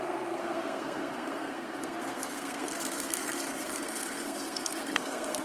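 Electric kettle at a full boil: a steady hiss and rumble, with the kettle still running because it has not switched itself off.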